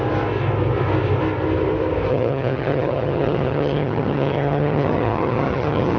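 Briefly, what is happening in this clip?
Dirt-track modified race cars' V8 engines running hard in a pack, the engine pitch falling and rising again as the cars pass through the turns and down the straights.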